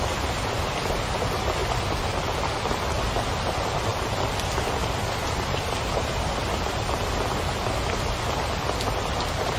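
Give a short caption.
Heavy rain falling steadily, its drops splashing into water pooled on a flat surface.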